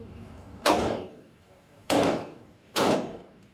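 Three handgun shots at an indoor range, each a sharp crack with a short echoing tail; the first about half a second in, the next two roughly a second apart.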